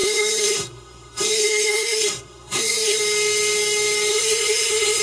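Small electric motor and gear train of a Canon ZR40 camcorder's MiniDV tape mechanism whining in three runs: a short one, a slightly longer one, then a longer run of about three seconds, each starting and stopping abruptly. The mechanism has a stripped gear.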